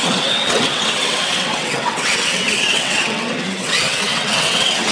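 Electric R/C monster trucks racing, their motors and gears giving a high whine that climbs in pitch as they accelerate, drops back and climbs again twice.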